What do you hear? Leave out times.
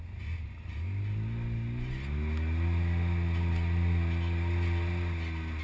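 Side-by-side UTV engine running at a low, steady speed.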